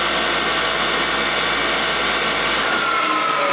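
Vintage Dominion Elliot 10 three-in-one woodworking machine running with a steady whine. A click comes about two and a half seconds in, the low hum stops, and the whine starts to fall in pitch as the machine is switched off and coasts down.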